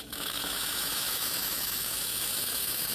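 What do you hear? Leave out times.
Coffee press being plunged.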